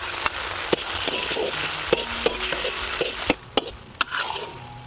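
Sauce sizzling in a stainless steel wok while a metal spatula stirs it, with sharp clinks of the spatula against the wok. The sizzle drops away about three seconds in, leaving a few more sharp taps.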